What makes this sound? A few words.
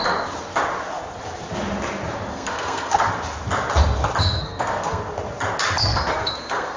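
table tennis ball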